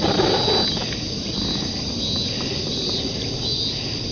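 Insects chirring steadily at a high pitch, with a faint regular pulsing in the chorus. Underneath is a low, rough rumble of noise, and there is a short louder rustle in the first second.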